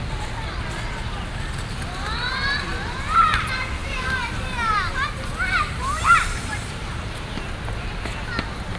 重慶公園, Banqiao Dist., New Taipei City - Walking through the park
Walking through the park, Traffic sound, Child, sound of the birds